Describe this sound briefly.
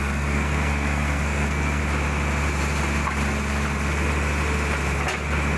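Mitsubishi hydraulic excavator's diesel engine running steadily under working load, with the hydraulic pump's whine over it as the bucket digs mud out of a ditch.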